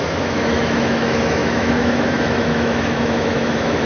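Freightliner SD garbage truck with a McNeilus rear-loader body, its engine running steadily: a loud, constant drone with a steady hum.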